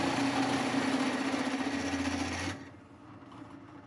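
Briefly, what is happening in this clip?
Drill press running, its bit cutting into a metal plate in two spells of drilling.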